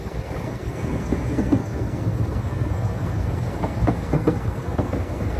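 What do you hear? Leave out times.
Ffestiniog Railway narrow-gauge train running, a steady rumble with frequent wheel clicks on the rails.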